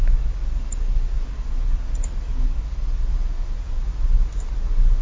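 A few faint computer-mouse clicks, spread out over a low steady hum.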